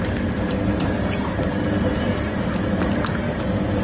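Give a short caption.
Hands squishing and rubbing wet spice marinade into whole raw fish in a pot, with a few sharp clicks scattered through over a faint low hum.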